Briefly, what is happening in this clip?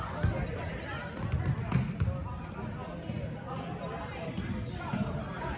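A basketball bouncing on a hardwood gym floor during a game, with players' and spectators' voices throughout, echoing in a large gym.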